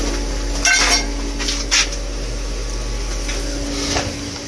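Steel combination spanners clinking in a plastic wrench-set tray as a 14 mm spanner is picked out: two sharp metallic clinks about one and two seconds in, over a low steady hum that fades near the end.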